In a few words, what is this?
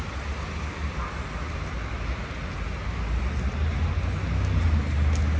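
traffic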